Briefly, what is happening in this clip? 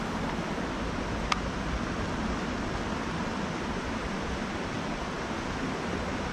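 Steady rushing of creek water running over rocks, with a couple of faint sharp clicks.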